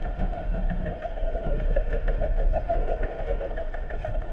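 Steady mechanical hum of an engine, heard underwater, holding one even pitch throughout.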